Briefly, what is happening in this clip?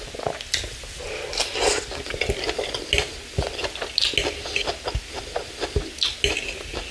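Close-miked chewing of a crunchy leafy-green salad: irregular, sharp crunches and wet clicks as mouthfuls of lettuce and greens are bitten and chewed.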